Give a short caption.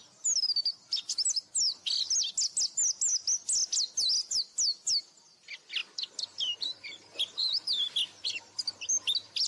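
White-eye (pleci) singing: fast strings of high, thin chirps and twittering warbles in long bursts, broken by a few short pauses.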